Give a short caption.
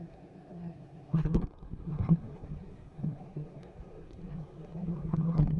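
Underwater camera audio: a steady low droning hum.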